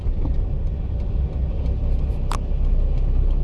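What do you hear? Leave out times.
Car driving slowly on town streets, heard from inside the cabin: a steady low engine and road rumble, with an occasional click.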